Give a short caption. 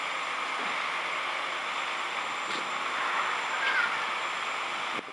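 Crane engine and hydraulics running steadily and slowly building in level while lifting straps take the weight of the truck.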